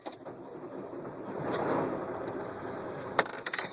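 Cab noise inside a semi-truck rolling slowly: a soft, even rushing that swells in the middle, with a few light clicks and knocks. A sharper click comes about three and a half seconds in, followed by a steady hiss.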